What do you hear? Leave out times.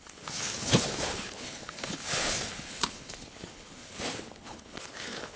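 Rustling of a winter jacket and gloves and crunching of boots on snow-covered ice as the fisherman shifts about.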